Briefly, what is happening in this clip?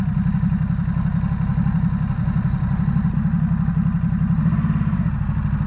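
Ducati Supersport S's L-twin engine running steadily at low road speed, heard from the rider's position, with small swells in level and no sharp events.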